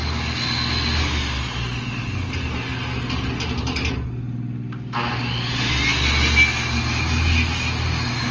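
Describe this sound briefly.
A motor running steadily with a low hum and a high whine over it.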